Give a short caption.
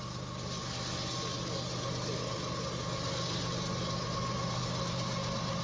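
GE ES44AC-H diesel-electric locomotive at the rear of a freight train passing close and pulling away: a low engine rumble and a steady whine that drops in pitch as it goes by, fading as the train recedes. Faint scattered clicks in the later part.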